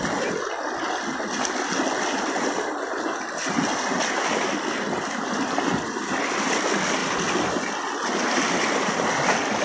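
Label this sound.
river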